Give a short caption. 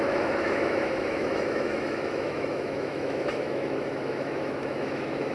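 Passenger train of coaches rolling away over the track, its wheel and running noise a steady rumble that fades gradually as it recedes.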